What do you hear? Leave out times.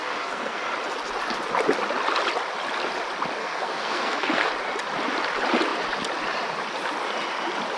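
Shallow river running over a rocky riffle, a steady rush of water, with a few faint clicks.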